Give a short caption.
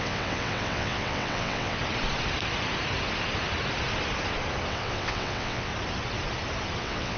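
Steady rush of water pouring through a crumbling old dam and its channel, with a few light footsteps on dry leaf litter and one sharp knock late on.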